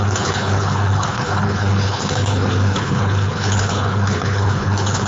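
Computer mouse clicks and key presses, in quick clusters of two or three about once a second, from supports being selected and deleted one by one, over a steady low hum.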